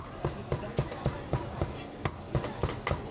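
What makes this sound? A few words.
cleaver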